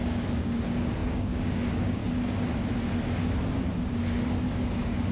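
Twin Mercury Verado V10 350 hp outboard engines running with a steady, unchanging drone as the RIB planes into a strong wind. Wind buffeting the microphone and water rushing past the hull make a constant hiss over it.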